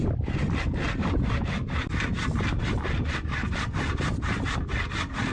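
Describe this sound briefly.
Handsaw cutting through a mangrove log in quick, even back-and-forth strokes, each stroke a rasping scrape. The old saw's teeth have been bent outward with pliers to widen the cut so the blade won't bind.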